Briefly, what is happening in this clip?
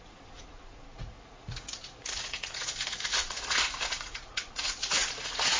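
Foil wrapper of a Prizm basketball card pack crinkling and tearing as it is ripped open. A few light clicks come first.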